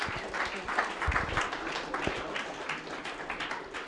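Seminar audience applauding, many hands clapping at once, dying down near the end.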